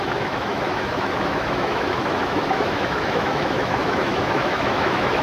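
Shallow rocky forest stream rushing steadily over boulders and small cascades.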